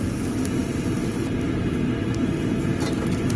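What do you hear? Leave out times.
Steady low rush of air drawn through a yakiniku table grill's built-in exhaust, with faint crackling as a thick slab of beef sears over charcoal on the wire mesh.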